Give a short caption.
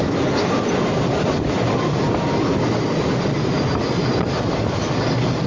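Train running on the rails: a steady, loud rumble of wheels and carriages.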